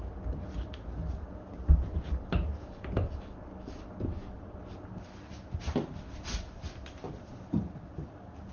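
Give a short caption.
Clicks, taps and light rubbing of hands handling and twisting metal shower-hose fittings on a mixer tap.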